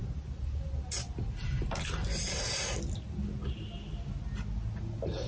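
A person chewing a mouthful quietly with closed lips, with a couple of sharp mouth clicks and a hiss about two seconds in that lasts a second, over a low steady hum.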